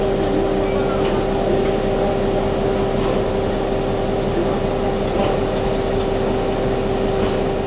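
Steady hiss of steam with a constant pitched hum in the cab of a Henschel D h2t tank steam locomotive under steam, unbroken throughout.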